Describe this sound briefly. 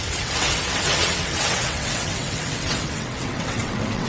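A large clear plastic bag rustling and crinkling as it is pulled over and around a laser printer.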